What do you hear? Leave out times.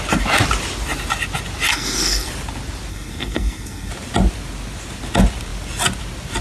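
Hand carving chisel scraping and shaving the surface of a relief cherub carving in faint, irregular short strokes.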